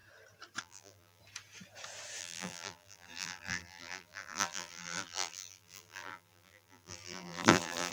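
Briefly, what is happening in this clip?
Hands working a fashion doll free of its box packaging.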